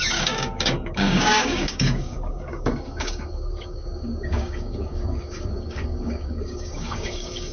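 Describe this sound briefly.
Metro-North M3 railcar toilet flushing.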